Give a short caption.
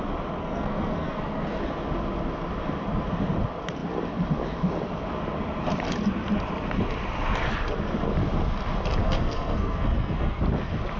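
Wind buffeting the microphone of a handlebar-mounted camera on a moving bicycle, with steady tyre and road rumble and a few brief swishes.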